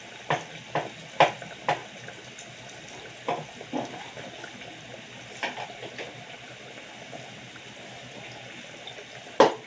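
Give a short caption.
Sauce sizzling and bubbling in a saucepan on the stove, a steady hiss broken by several sharp pops.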